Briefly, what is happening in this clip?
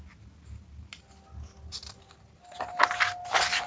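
Paper pages of a printed question paper booklet rustling as they are handled.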